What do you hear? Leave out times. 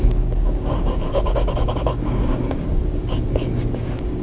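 Coloured pencil rubbing and scratching on paper in many short shading strokes, faint.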